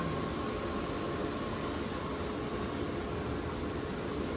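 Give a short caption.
Disco DFG 850 wafer grinder running: a steady whooshing hum with a faint steady whine.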